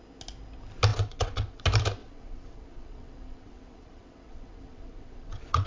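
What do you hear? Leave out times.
Typing on a computer keyboard.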